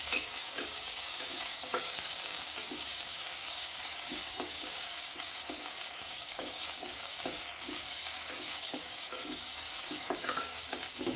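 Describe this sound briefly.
Onions, green chillies, garlic and mint leaves sizzling in sesame oil in a pan, with a wooden spatula scraping and knocking against the pan as they are stirred.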